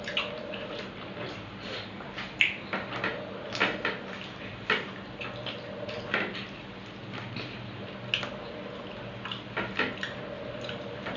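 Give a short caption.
Close eating sounds: fingers mixing rice and fried food on a plate and chewing, heard as many small irregular clicks and squishes. A steady low hum runs underneath.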